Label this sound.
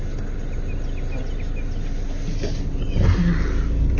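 power window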